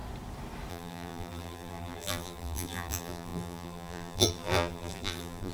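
Metal fork and spoon clicking and scraping against a plate of rice while eating: a handful of light, separate clicks begin about halfway through, the sharpest near the end.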